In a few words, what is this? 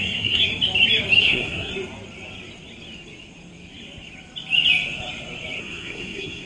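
bird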